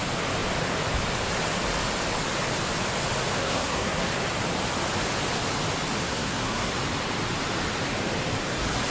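Waterfall: a steady, even rush of falling water with no let-up.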